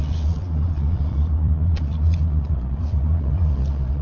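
Steady low rumble of a car heard from inside the cabin: engine and road noise.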